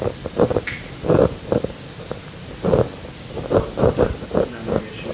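A faint, distant voice, a student answering from the audience of a lecture hall in short, separated syllables, muffled and far from the microphone.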